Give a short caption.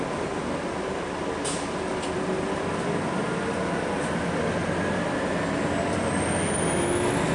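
Inside the cabin of a 2003 New Flyer D60LF articulated bus with a Detroit Diesel Series 50 EGR diesel engine and an Allison B500R automatic transmission, under way: a steady engine drone under road and body rumble.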